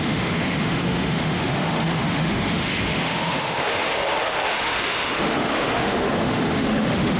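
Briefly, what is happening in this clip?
F/A-18 jets' twin jet engines running loud on a carrier flight deck.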